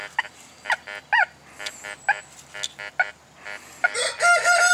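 A dog whimpering in short, pitch-bending cries, then a long drawn-out whine from about four seconds in.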